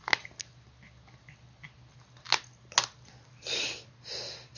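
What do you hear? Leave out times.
A cat chewing close to the microphone: a few sharp crunching clicks.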